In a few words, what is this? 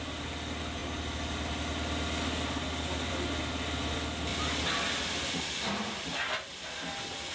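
steam locomotive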